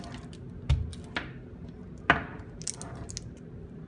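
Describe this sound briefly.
Hands handling a plastic drone battery and its charging adapter on a table: a string of sharp knocks and clicks.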